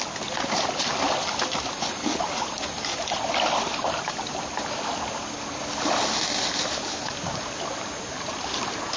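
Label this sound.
dog splashing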